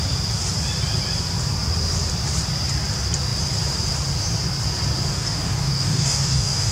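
Steady high-pitched buzz of an insect chorus, unbroken throughout, over a low rumble.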